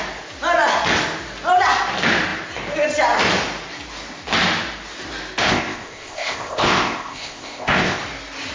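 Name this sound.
footsteps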